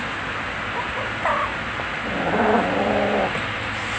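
A kitten calling: a short high mew that falls in pitch about one and a half seconds in, then a lower call about a second long near the end.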